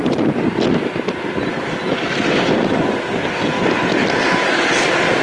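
Low, distant rumble of an approaching diesel freight train, growing slowly louder, with wind gusting and buffeting on the microphone.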